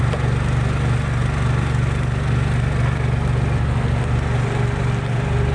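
An engine running steadily at constant speed, an even low hum with no changes in pitch.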